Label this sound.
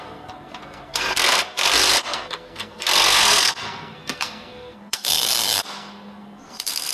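power tool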